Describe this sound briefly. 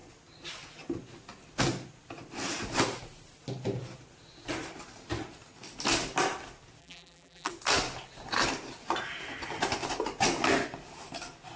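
Cardboard laptop box being opened by hand: packing tape slit and the flaps worked open, giving an irregular string of sharp cardboard knocks, scrapes and rustles.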